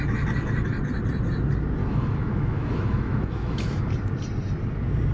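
Steady low rumble inside a car's cabin, from the running car.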